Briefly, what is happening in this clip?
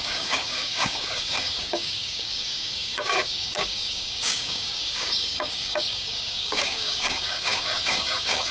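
A chef's knife chopping roasted poblano peppers on a wooden cutting board.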